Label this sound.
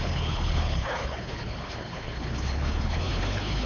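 truck engine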